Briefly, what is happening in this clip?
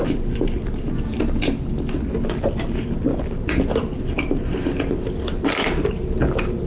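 Close-miked chewing and crunching of food, with small wet mouth clicks between a few louder short crunches.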